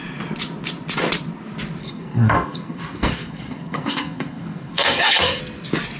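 A small dogwood log blank being handled at a wood lathe: a solid knock about two seconds in as it is set down on the lathe's steel bed, with light clicks and taps around it, then a louder, longer clatter near the end as it is picked up and fitted against the headstock's drive spur.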